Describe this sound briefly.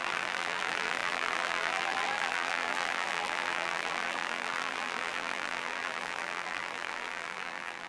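Audience applauding steadily in a concert hall.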